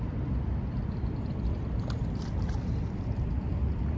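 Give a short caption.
Steady low hum of highway traffic, with no distinct events standing out.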